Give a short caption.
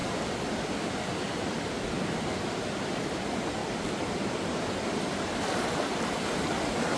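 Alcantara River water rushing steadily through the gorge.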